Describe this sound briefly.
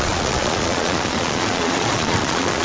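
Shallow river rushing over boulders and rocks, a steady rush of water.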